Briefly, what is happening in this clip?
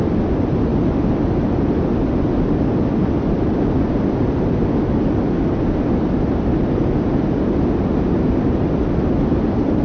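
Steady, unchanging low rumbling noise, an added calming ambient sound track, even throughout with no tones or rhythm.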